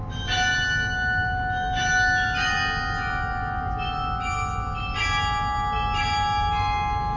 Tiergarten, Berlin, Germany - Carillon in Berlin
Carillon in Berlin, near Tiergarten. One of the biggest of its kind in the world. And quite impressive when repertoire like this is being played.
(zvirecihudba.cz)